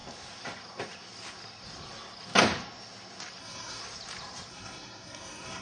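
A 1991 Chevrolet Corsica's engine idling with a steady low hum. A brief loud burst of noise comes nearly two and a half seconds in.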